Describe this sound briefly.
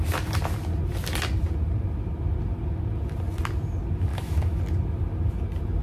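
Plastic pouches of Craisins dried cranberries crinkling as they are handled and turned over, in scattered bouts with quieter stretches between, over a steady low hum.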